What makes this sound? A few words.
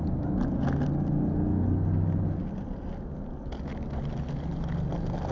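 traffic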